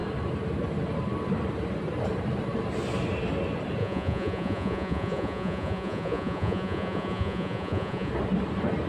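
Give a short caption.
Steady running noise of a Taipei MRT train in the station, with faint steady tones over the rumble.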